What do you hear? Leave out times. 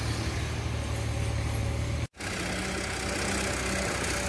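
Doosan 140W wheeled excavator's diesel engine running steadily as it digs and loads soil.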